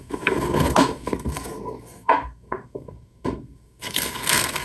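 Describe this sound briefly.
Cardboard box being handled, with knocks, scrapes and one sharp knock.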